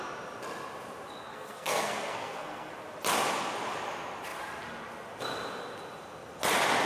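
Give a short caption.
Badminton rally.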